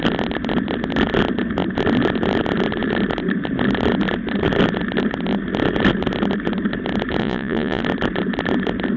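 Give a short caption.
Riding noise picked up by a camera mounted on a mountain bike: a steady rush of wind and tyres with constant small rattles and knocks from riding over a rough dirt track, swelling louder a couple of times.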